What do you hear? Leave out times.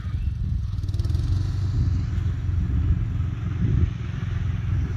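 Wind buffeting the microphone: an uneven low rumble.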